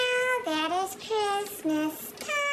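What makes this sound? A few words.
singing voice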